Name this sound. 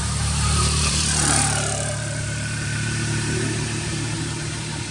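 engine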